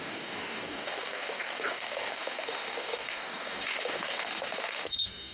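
Swimming-pool water splashing and sloshing, louder about three and a half seconds in with a big splash, then cut off suddenly near the end.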